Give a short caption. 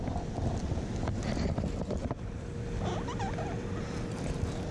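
Wind buffeting the microphone over moving water, with a steady high hum from the boat's electric trolling motor.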